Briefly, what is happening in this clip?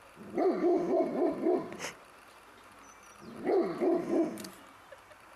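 Curly-coated retriever barking in two quick bursts.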